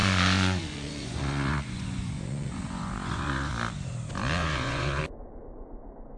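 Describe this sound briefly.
Yamaha YZ250F dirt bike's 250 cc four-stroke single-cylinder engine revving as the throttle is opened and shut, its pitch rising and falling several times.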